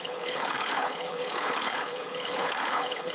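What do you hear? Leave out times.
Milling machine with a toothed disc cutter cutting through metal bar stock on a 6 mm-deep pass, the motor holding a steady hum.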